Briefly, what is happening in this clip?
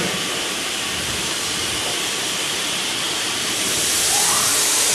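Kval MLX CNC door machine running its hinge-side cycle.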